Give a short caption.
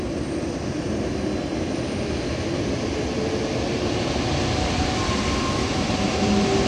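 Airbus A310-304's twin General Electric CF6-80C2 turbofans spooling up from idle toward takeoff thrust as the jet starts its takeoff roll. Steady jet rumble that grows louder.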